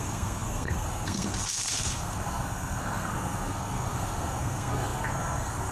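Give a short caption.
Wooden kubb batons landing among the wooden blocks and on the grass with sharp wooden clacks.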